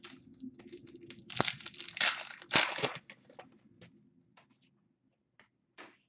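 Foil trading-card pack being torn open and its wrapper crinkled, loudest about one to three seconds in, then a few light clicks and rustles of cards being handled.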